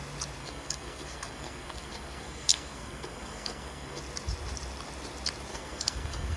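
Eating sounds at close range: chewing and small wet mouth clicks, with fingers mixing rice on steel plates making light scattered ticks. A few dull thumps come in the second half.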